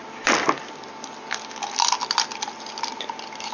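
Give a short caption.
An egg cracked against the rim of a mixing bowl.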